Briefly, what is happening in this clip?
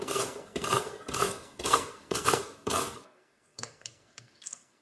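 Kitchen utensils knocking and scraping against bowls and pans during food preparation.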